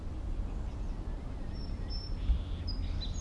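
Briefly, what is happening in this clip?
Birds chirping.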